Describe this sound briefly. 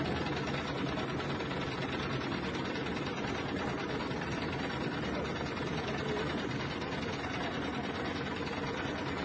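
Heavy vehicle engine running steadily at close range.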